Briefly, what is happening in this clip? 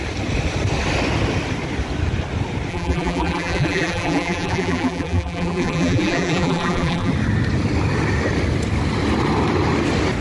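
Small waves breaking and washing up a sandy beach, swelling and easing, with wind blowing across the microphone.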